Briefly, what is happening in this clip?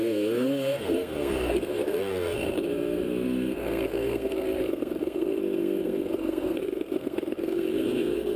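Dirt bike engine running under the rider on a rough trail. The revs rise and fall with the throttle.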